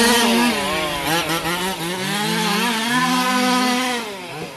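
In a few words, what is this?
RC car engine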